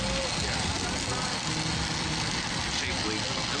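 Glassblowing bench torch burning with a steady hiss while a pipe is worked in the flame.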